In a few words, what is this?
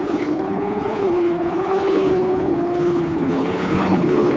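motorcycle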